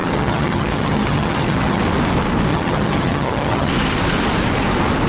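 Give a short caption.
Steady road and wind noise of a vehicle driving along.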